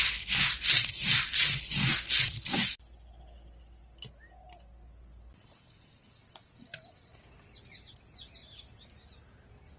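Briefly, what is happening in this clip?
Stone roller grinding spices on a flat grinding stone.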